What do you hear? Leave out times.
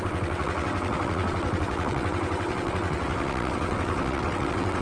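The wooden boat's engines running steadily under way, a loud fast pulsing beat over a low hum.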